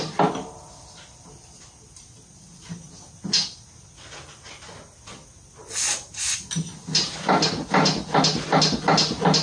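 Lawn tractor mowing deck's belt pulleys being turned back and forth by hand, a run of repeated rubbing strokes about three a second. Two short squirts of aerosol spray lubricant come about six seconds in, just before the strokes pick up.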